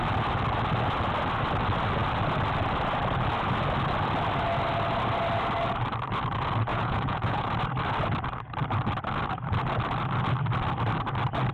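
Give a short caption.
Steady, loud wind noise buffeting a helmet camera's microphone, dipping briefly a couple of times.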